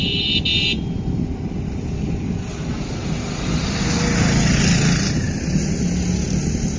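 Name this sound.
wind, engine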